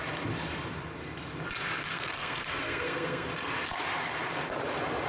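Ice hockey skates scraping and carving on the ice, with sharp clacks of sticks and puck. A clack comes about two seconds in, as play gets going, and the scraping grows denser after it.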